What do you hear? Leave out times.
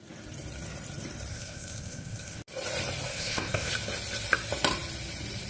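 Oil sizzling and frying in an aluminium pressure cooker, with a spatula stirring and scraping the pan.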